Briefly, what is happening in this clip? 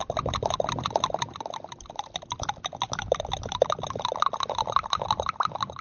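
Layered ASMR mouth sounds.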